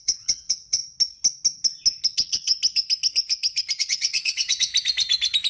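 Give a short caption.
Caged lovebird ngetik.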